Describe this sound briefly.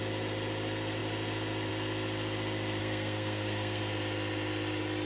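Electric-motor rig spinning a 7.5 hp three-phase motor set up as an alternator, running with a steady mechanical hum.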